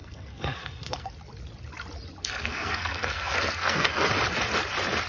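Pond water sloshing and splashing as someone wades in the shallows and dips a plastic basket into it. The splashing starts about two seconds in and stays steady after that.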